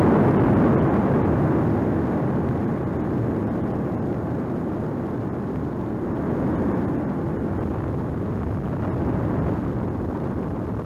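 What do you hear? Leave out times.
Lava fountain on Kilauea erupting.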